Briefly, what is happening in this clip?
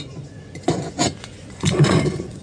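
Metal aerosol cans and a metal transfer adapter clinking and knocking together as the adapter is fitted onto the nozzle of a red Ironlak spray-paint can. There are a few light clicks.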